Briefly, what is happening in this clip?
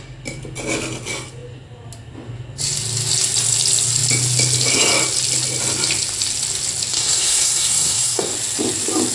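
Ground shallot, garlic and chili paste frying in hot oil in an aluminium wok.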